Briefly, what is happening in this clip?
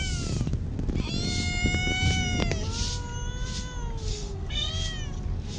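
Cats meowing repeatedly: about seven meows, some short and two long and drawn out, each rising and falling in pitch. A steady low rumble runs underneath.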